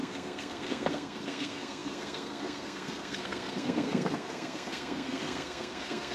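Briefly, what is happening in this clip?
High-speed electric mobility scooter running along a trail: a steady motor whine under the rolling noise of the tyres, with scattered knocks and clatters from bumps in the ground.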